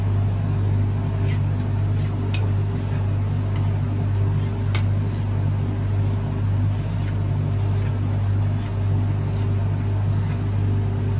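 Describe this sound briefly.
Refrigeration compressor of a rolled-ice-cream cold plate running with a steady low hum, with a few faint ticks over it.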